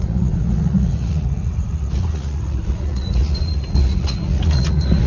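Car driving along a road: a steady low rumble of engine and tyres. A fast, high ticking at about three per second joins about three seconds in.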